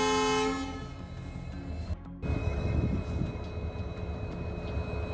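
Diesel locomotive horn (WDG4D locomotive) sounding a long, loud multi-note chord that cuts off about half a second in. After a short break, the low rumble of the locomotive's engine and its wheels on the track as the train rolls slowly along.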